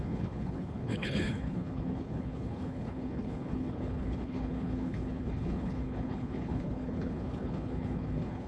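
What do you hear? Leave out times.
A vehicle's engine drone and road noise inside the cab while driving at highway speed, steady throughout.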